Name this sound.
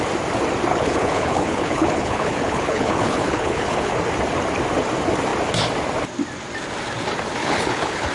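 hand saw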